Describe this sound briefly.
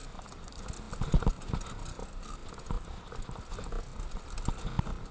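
Downhill mountain bike running over a rough bike-park trail.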